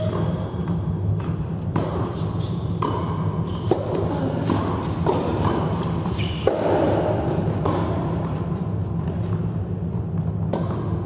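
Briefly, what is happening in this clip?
Tennis rally on an indoor hard court: a string of sharp racket strikes and ball bounces, each with a short hall echo, over a steady low hum.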